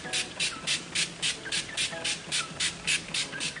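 NYX matte finishing setting spray misted from its pump bottle onto the face: about fourteen short, even hisses in a quick steady rhythm, roughly three to four a second.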